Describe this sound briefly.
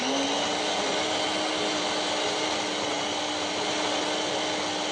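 Ninja Ultra Prep food processor motor running in pulses, mixing cookie dough.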